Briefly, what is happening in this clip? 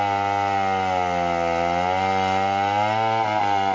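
A chainsaw cuts through a log. Its engine pitch sags and recovers again and again as the chain loads in the wood.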